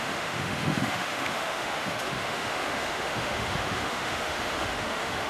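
Shallow sea water washing and rushing steadily around a wader's legs and a hand net, with a few brief low bumps about half a second in.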